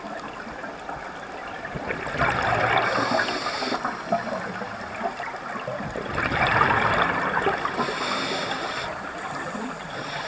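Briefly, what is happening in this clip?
Scuba diver breathing through a regulator underwater.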